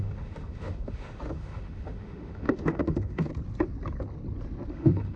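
Water splashing and knocking against a fishing kayak's hull in rough sea, over a steady low wind rumble on the microphone. The knocks are irregular: a cluster around the middle and the sharpest one near the end.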